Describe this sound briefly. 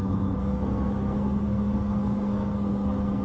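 A CRJ-700's rear-mounted GE CF34-8C turbofan engines running at low power, heard from inside the cabin as a steady hum: a strong low drone with a higher tone above it that rises slightly and settles.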